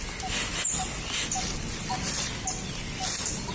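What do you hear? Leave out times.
A hand scraping and patting loose dry soil into a small grave.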